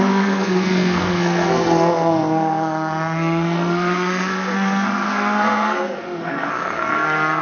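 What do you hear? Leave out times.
Classic race car's engine running hard up a hillclimb course.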